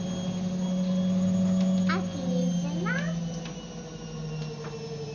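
A man's long, low hum, held steady and slowly sinking in pitch, with two short rising squeaks from a child's voice a little after one and a half and two and a half seconds in.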